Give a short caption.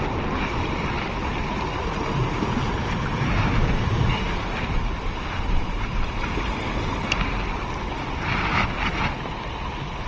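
Sea water washing and splashing against shoreline rocks in repeated surges, with wind on the microphone.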